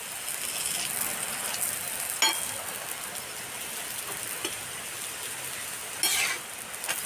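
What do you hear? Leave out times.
Paratha frying in oil on an iron tawa, a low steady sizzle, with a metal spatula clicking sharply against the pan several times.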